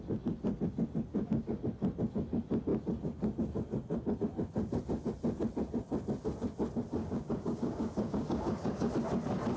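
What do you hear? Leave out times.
Great Central Railway 'Director' class two-cylinder 4-4-0 steam locomotive hauling a train of coaches.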